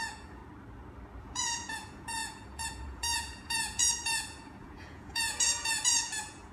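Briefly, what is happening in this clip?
Squeaky ball toy squeaked over and over as a Shih Tzu puppy chews it: runs of short, high squeaks.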